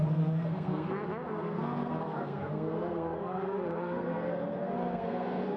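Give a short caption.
Autocross race cars' engines running hard on a dirt track, several overlapping engine notes rising and falling continuously as the drivers rev, shift and brake through the corners.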